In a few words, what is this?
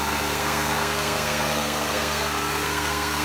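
paramotor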